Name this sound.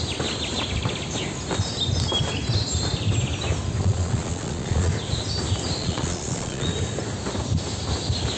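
songbird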